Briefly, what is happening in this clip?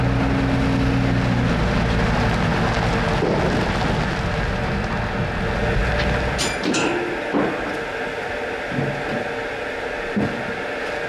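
Heavy articulated truck's diesel engine running steadily at low revs as it manoeuvres with a load of granite blocks.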